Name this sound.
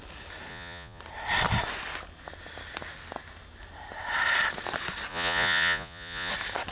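breathing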